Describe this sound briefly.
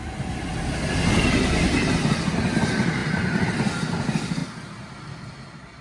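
Freightliner Class 66 diesel locomotive, with its two-stroke V12 engine, hauling a train of empty container flat wagons through the station.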